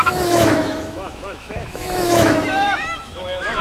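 People yelling: high-pitched, drawn-out shouts that rise and fall in pitch, loudest near the start and again about two and a half seconds in.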